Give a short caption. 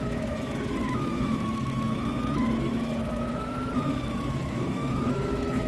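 Delta 3D printer's stepper motors whining as the print head moves through a layer.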